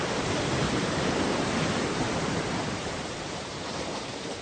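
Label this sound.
ocean waves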